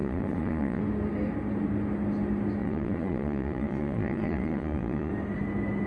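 Vienna S-Bahn electric train running between stations: steady rumble of wheels on rail with a constant low hum, and a thin whine that rises in pitch about four seconds in, then holds steady.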